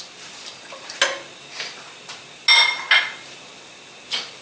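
Kitchen clatter at the stove: a few light knocks of a wooden spoon stirring in a stainless steel pot, then a sharp clink with a brief ring nearly three seconds in and a smaller one just after.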